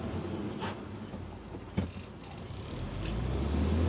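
Hino 500 truck's diesel engine running, heard from inside the cab, while a loaded log truck passes close the other way. A single sharp knock comes about two seconds in. Near the end the engine's deep rumble swells louder.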